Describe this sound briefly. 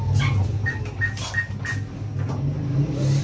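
ATM keypad beeping as keys are pressed.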